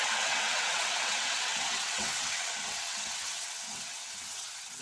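Hot frying oil hissing and sizzling hard as a little salt water poured onto frying nendran banana slices boils up in it; the hiss is loud at first and gradually dies down. A slotted ladle stirs the slices in the pot during the second half.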